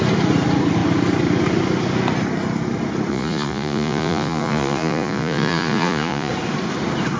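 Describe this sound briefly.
Steady low rumble of distant motor traffic.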